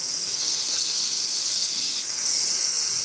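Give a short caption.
Insects chirring steadily.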